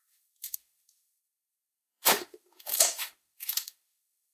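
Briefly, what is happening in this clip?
Green puffy slime pressed and squeezed by hand, its trapped air bubbles popping and crackling loudly.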